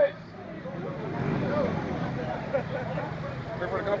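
A man's voice amplified through a handheld megaphone cuts off just after the start, leaving street noise: a crowd's overlapping chatter with traffic swelling through the middle.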